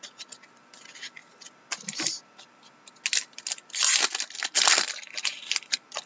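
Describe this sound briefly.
A trading card pack's foil wrapper being torn open and crinkled by hand. It crackles in irregular bursts.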